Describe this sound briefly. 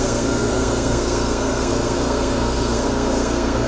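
Air compressor motor running steadily, with a constant hum and hiss.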